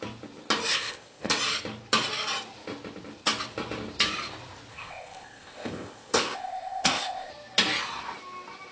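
Metal spatula scraping and knocking against a flat tawa griddle as mutton chops are stirred and turned in hot oil, in irregular strokes about once a second, with the oil sizzling steadily between them. The meat is frying on a raised flame.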